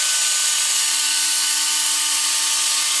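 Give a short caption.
DeWalt drill at its lowest speed setting spinning a 500-grit sanding disc against a plastic headlight lens: a steady motor whine over the hiss of the disc on the plastic.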